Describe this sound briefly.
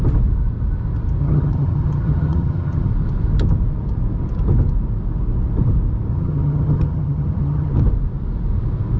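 A 2020 Volkswagen Jetta's 1.4 TSI inline four-cylinder engine and its tyres in city driving: a steady low rumble with scattered light knocks.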